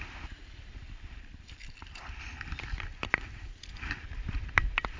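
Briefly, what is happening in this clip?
Wind rumbling on an action camera's microphone.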